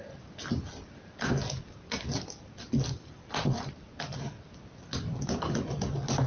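Hands kneading, stretching and pressing sticky green slime on a wooden table, giving quick irregular clicks and wet pops as it sticks and peels away. The slime is still sticky and lumpy.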